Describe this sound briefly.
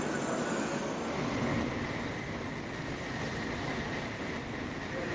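A 700 series Shinkansen standing at the platform, its equipment running with a steady hum.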